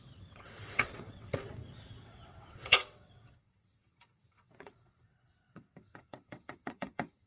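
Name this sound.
wrench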